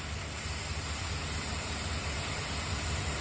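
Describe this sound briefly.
Heavy diesel engine noise from port container-handling machinery.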